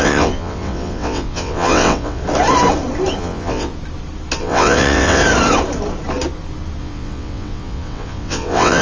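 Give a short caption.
Husqvarna Viking electric sewing machine stitching in several short runs, its motor whine rising as it speeds up and falling away as it stops.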